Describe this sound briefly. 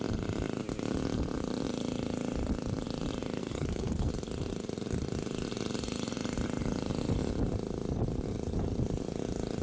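Hybrid multirotor's onboard engine-generator running with a rough, steady rumble.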